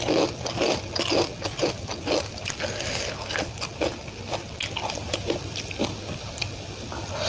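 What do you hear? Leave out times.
Close-up sounds of a person biting and crunching crisp papad and chewing it with rice and curry.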